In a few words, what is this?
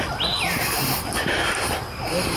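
voices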